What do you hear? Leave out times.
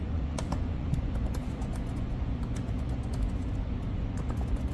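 Typing on a computer keyboard: quick, irregular key clicks as an email address is typed into a form, over a steady low hum.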